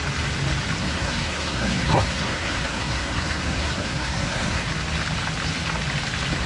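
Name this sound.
ambience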